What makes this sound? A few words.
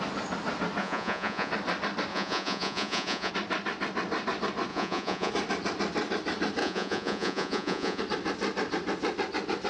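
steam locomotive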